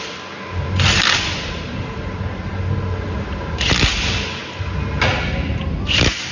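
Four short, sharp bursts, one to two and a half seconds apart, from a cordless driver working the bolts on the head flange of a hydraulic cylinder, over a low steady hum.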